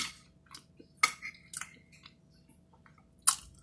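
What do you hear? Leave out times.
Chewing and mouth sounds of a person eating a meal, heard as a string of short clicks.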